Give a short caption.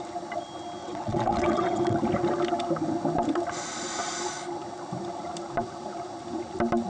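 A scuba diver's regulator breathing underwater.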